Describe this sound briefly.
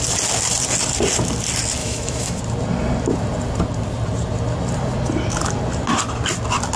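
Clear plastic shrink-wrap on a small cardboard product box being torn and peeled off, with irregular crinkling and tearing.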